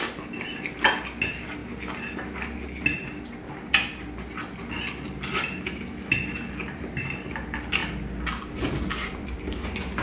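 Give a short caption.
Metal fork and knife clinking and scraping against a plate as chicken and rice are cut and scooped, in irregular separate clinks.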